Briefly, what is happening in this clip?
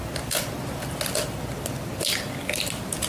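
An egg being cracked and separated over a glass bowl: a few scattered sharp cracks and clicks of eggshell.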